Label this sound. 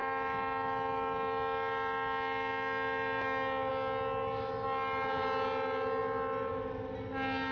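train horn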